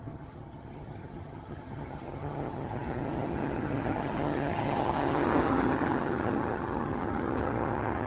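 A vehicle passing by: its noise grows over a few seconds, peaks about two-thirds of the way through, then fades.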